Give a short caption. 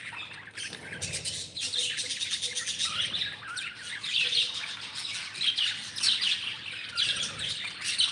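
A flock of caged budgerigars chattering continuously, a dense mix of many overlapping high chirps and warbles.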